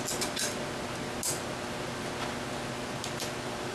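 Small parts clicking as screws and plastic locking clips are fitted by hand to a metal CPU-cooler backplate: a quick run of clicks at the start, one sharper click about one and a half seconds in, and a few light ticks near the end.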